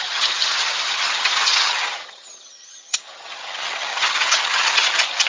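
Fast-forwarded walking audio: a steady hiss crackling with rapid clicks from footsteps and camera handling. It drops out briefly about halfway through and comes back after one sharp click.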